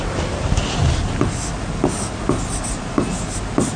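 Writing on a board: faint scratching strokes and about five short, sharp taps as the writing tip meets the board, spaced roughly half a second apart.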